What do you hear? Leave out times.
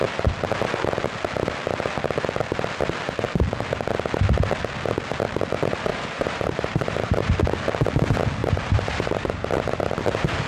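Fireworks display: dense, unbroken crackling and popping from many effects bursting at once, with a few deeper booms in the later part.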